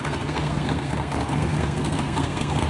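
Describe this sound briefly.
Vehicle engine idling with a steady low rumble.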